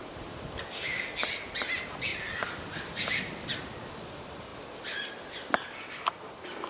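A bird calling in a run of short, harsh calls for about three seconds, then a few more about four and a half seconds in, with a couple of sharp clicks near the end.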